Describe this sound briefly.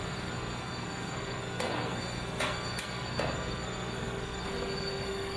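Steady machinery hum with a constant whine, and a few short metallic clicks and knocks of hand tools on a bomb's fittings.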